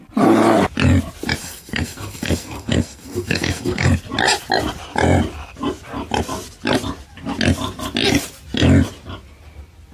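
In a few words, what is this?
bear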